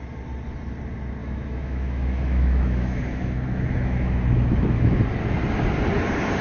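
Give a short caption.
Passenger train passing close below.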